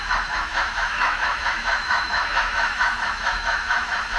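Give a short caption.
HO-scale model train running along its track, a steady fine rattle and clatter of wheels and drive with a faint high whine.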